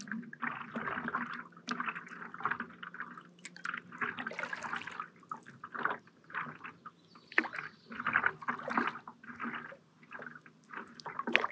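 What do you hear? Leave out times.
Stand-up paddle blade dipping into and pulling through calm lake water.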